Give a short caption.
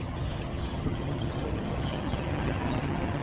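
Outdoor ambience: a steady low rumble, with small birds chirping now and then.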